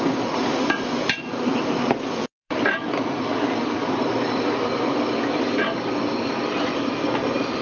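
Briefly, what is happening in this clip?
Large aluminium pots of biryani stock boiling hard over the fire, a steady rushing and bubbling, with a metal ladle stirring and knocking against the pot now and then.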